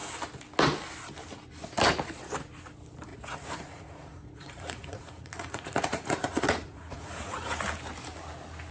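A thick record mailer being opened by hand: rustling, crinkling and tearing of the packaging, with a sharp knock about half a second in, another a second or so later, and a cluster of smaller knocks near the end.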